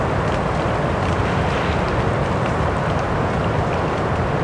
Lithuania, Sudeikiai, reed in wind
wind gusts in reed, just before the spring rain